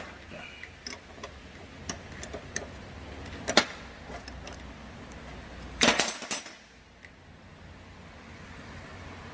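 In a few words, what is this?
metal tools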